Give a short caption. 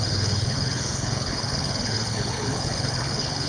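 Insects trilling in forest.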